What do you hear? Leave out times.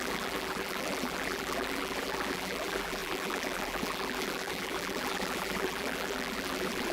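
A small, shallow stream running over rocks, a steady babble of water.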